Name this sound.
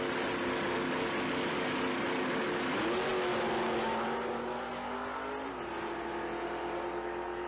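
race car engine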